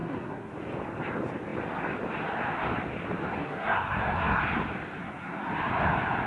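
Twin rear-mounted turbofan engines of a Bombardier Challenger jet running as it rolls out along the runway just after landing: a steady jet rush that swells about four seconds in and again near the end.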